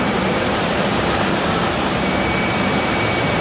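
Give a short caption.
Five-axis CNC router spindle running and milling a curved wooden workpiece: a steady cutting noise with a thin high whine.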